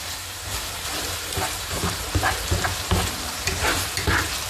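Macaroni with stewed beef and onion sizzling gently in a frying pan while a spatula stirs it, with several short scrapes and knocks of the spatula against the pan.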